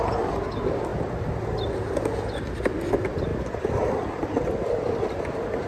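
Skateboard wheels rolling on a concrete bowl, the rolling noise swelling and fading as the rider carves the walls, with a couple of sharp clacks about halfway through.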